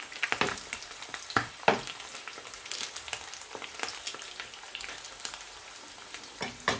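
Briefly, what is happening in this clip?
Fried eggs sizzling in hot oil in a non-stick pan, a steady crackle with many sharp pops, with a metal spoon nudging the eggs.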